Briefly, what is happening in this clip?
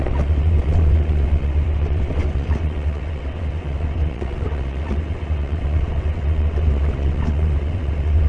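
Steady low rumble of a car driving slowly on a snow-covered road, tyre and engine noise heard from inside the cabin, with a few faint clicks.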